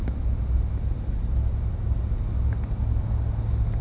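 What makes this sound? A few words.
machine hum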